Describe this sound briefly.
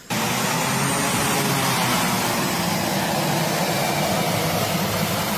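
Single-engine turboprop of an A-29 Super Tucano (Pratt & Whitney PT6A) running on the ground.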